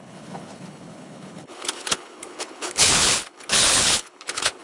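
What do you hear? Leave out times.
Brother KH710 push-button knitting machine working.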